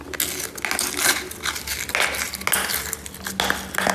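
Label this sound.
plastic crinkling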